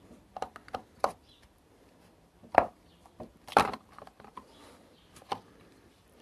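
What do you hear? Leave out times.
Irregular light clicks and knocks at uneven intervals, with a few sharper knocks among them.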